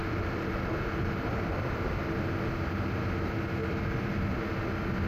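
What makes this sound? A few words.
boat engine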